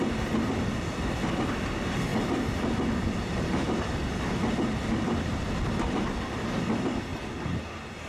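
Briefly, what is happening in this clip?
ÖBB Siemens Vectron electric locomotive and its intermodal container wagons passing close by, the wagon wheels clattering over the rails in a steady, loud run of noise with occasional sharper clicks.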